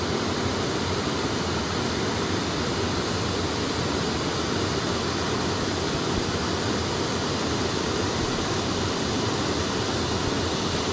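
Steady rushing of flowing water in a spring-fed trout stream.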